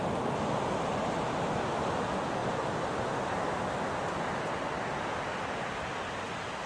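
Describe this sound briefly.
Ocean surf breaking.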